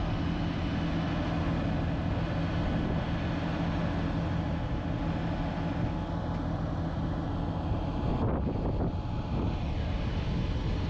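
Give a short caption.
The 6.6-litre six-cylinder diesel engine of a JCB Fastrac 4220 tractor running steadily while the tractor stands still, with an even low hum.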